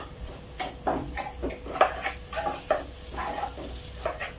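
A spatula scraping and tapping irregularly against a non-stick wok as a chili-garlic sauce with sweet soy and oyster sauce is stirred, with a light sizzle underneath.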